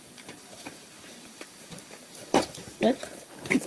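Plastic dolls and toys being handled, with faint small taps, then one sharp knock about two and a half seconds in.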